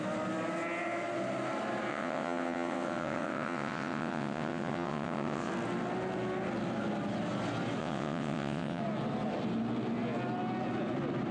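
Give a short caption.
Racing motorcycles at full throttle: first a few bikes pass with rising engine notes.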